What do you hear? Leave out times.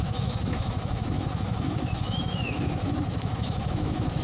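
Steady high-pitched insect chorus.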